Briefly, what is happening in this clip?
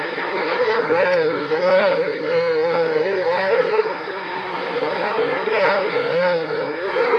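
ZMR250 racing quadcopter's brushless motors and propellers whining in flight, the pitch rising and falling with the throttle.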